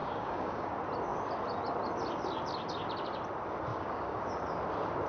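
A small songbird singing short bursts of quick high chirps and trills over a steady background hiss of outdoor noise.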